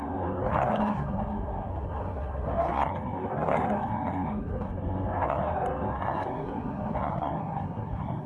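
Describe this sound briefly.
Kalinin K-5 airliner's propeller engine droning steadily in flight.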